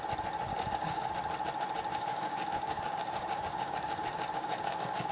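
Electric sewing machine running steadily at a fast, even stitching speed, with a steady hum and a rapid regular needle rhythm.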